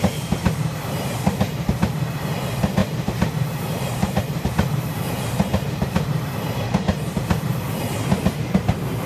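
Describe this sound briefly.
JR Freight M250 Super Rail Cargo container train passing close by: a steady rumble of wheels on rail.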